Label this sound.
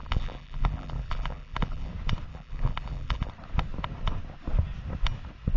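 footsteps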